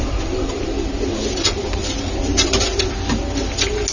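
Indian fantail pigeons cooing softly and steadily, with a few light clicks in the second half.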